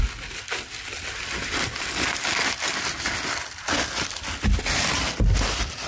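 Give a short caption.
Plastic bubble wrap crinkling and rustling as it is unwrapped from a packed item, with a few sharper crackles.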